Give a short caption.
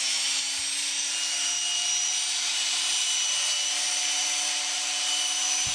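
Vintage electric right-angle drill: a few handling clicks.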